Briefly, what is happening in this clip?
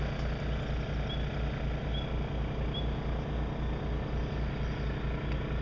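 Small engine running steadily with a low, regular throb.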